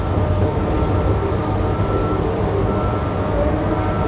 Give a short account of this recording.
Half of Alexanderplatz is currently a building site that effects its soundscape greatly. The sound of drilling, earth moving and other heavy machines is ever present at levels that mask people and generally obscures the sonic atmosphere. It is no longer possible to hear the deep bass from the UBahn underground. Surrounding roads and walkways have been partially blocked and traffic flows re-routed. Yellow trams no longer rumble across the open plaza (a key sound) as the tracks are being replaced. Berlin has constant building work that shifts from location to location. In time this one will be completed, only for the next to start.